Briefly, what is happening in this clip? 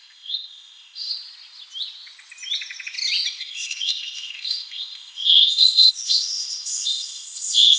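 Songbirds chirping and trilling in quick, high phrases.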